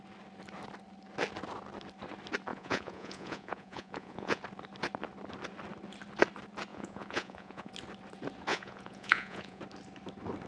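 Close-miked eating of braised sheep's trotters with chickpeas by hand: irregular wet smacking, biting and chewing clicks as the gelatinous trotter is gnawed and pulled apart, with a couple of sharper clicks about six and nine seconds in.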